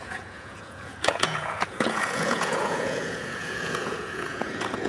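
Skateboard on concrete: a few sharp clacks of the board about a second in, then the steady rumble of urethane wheels rolling over the skatepark's concrete.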